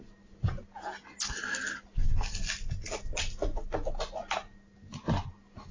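Cardboard packaging being handled: a National Treasures Baseball hobby box opened and its white inner card box pulled out and opened. It makes a quick run of clicks, scrapes and rustles, then two soft knocks near the end.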